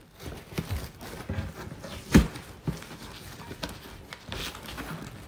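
Cardboard box flaps and plastic-bagged clothing rustling and crinkling as a parcel is unpacked, with a sharp knock about two and a half seconds in and a dull thump near the end.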